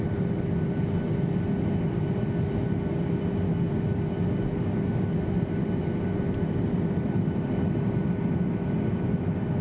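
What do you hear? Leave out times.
Steady cabin noise of a Boeing 737-800 in flight: the rush of air and the hum of its CFM56-7B jet engines. A few steady tones sit over it, the strongest low and humming.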